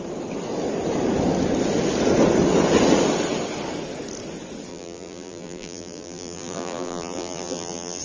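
Surf washing up a sandy beach, with the noise of the water swelling twice: once about two and a half seconds in and again near the end.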